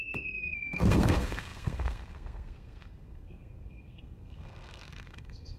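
An FPV quadcopter's brushless motors whine at a steady high pitch that sags slightly. About a second in the drone hits the ground in a loud crash that dies away over about a second. Faint bird chirps follow.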